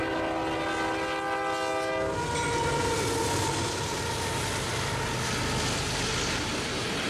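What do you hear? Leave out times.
Locomotive horn on the leading Union Pacific AC44CWCTE sounding the grade-crossing signal: two long blasts, a short one and a long one.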